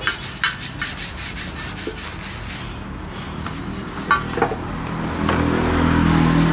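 Stiff hand brush scrubbing the bead edge of an aluminium motorbike rim in soapy water, a run of quick scratchy strokes with a few sharp knocks, working off self-sealing tyre sealant that has eaten into the metal. About five seconds in, the steady hum of an engine comes in and becomes the loudest sound.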